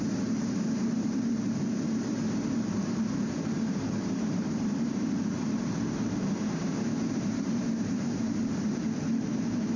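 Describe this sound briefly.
Steady drone heard inside the cockpit of an A-10 Thunderbolt II in flight: its twin TF34 turbofan engines and the rush of air over the canopy, an unbroken low hum with no break.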